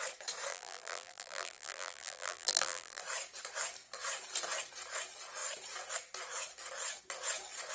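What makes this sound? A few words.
spoon stirring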